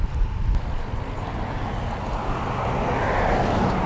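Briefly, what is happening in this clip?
Wind buffeting a helmet-mounted action camera's microphone while cycling.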